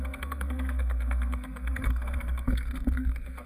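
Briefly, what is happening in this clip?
Mountain bike rear freehub ticking rapidly and evenly as the bike is wheeled along without pedalling, over a steady low rumble carried through the frame to the camera.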